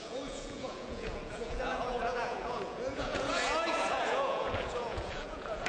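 Several voices shouting over a boxing bout, with a few dull thuds of gloved punches landing.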